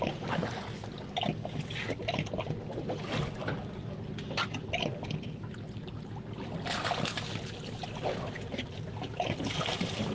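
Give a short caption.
Water splashing and sloshing against a boat's hull over a steady low mechanical hum, with many short knocks and clicks from fishing gear and a landing net being handled.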